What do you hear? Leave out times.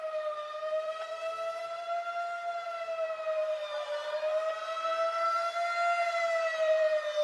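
Federal Signal 2001-SRN rotating electromechanical tornado siren sounding a steady alert tone in a routine test. Its loudness swells and dips as the rotating horn sweeps past.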